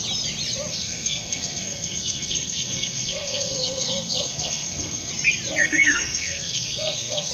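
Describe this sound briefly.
Outdoor bird chorus: many birds chirping and calling over a steady high-pitched buzz.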